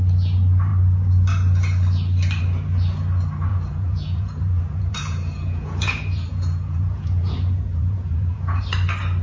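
Metal ladle clinking against a plate and a metal cooking pot as pieces are scooped and dropped into the water: scattered clinks, with a louder cluster a little past the middle. A steady low hum runs underneath.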